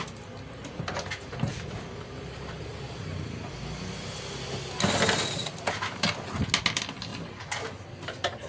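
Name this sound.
cordless driver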